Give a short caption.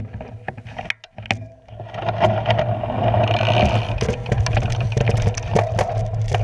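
Cyclocross bike riding over a rough, leaf-covered forest track, heard through a handlebar-mounted camera: steady rumble and rattle of tyres and frame vibration with wind on the microphone.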